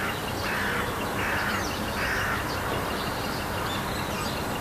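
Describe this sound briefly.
Birds calling over steady outdoor background noise.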